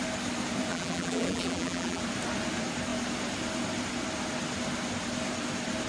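Steady machine hum with a constant hiss and two unchanging tones, and a brief louder noise about a second in.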